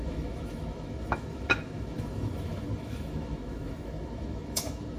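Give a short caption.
Steady low room rumble with a few light clicks and knocks from a ceramic plate of hard taco shells being handled on a stone countertop.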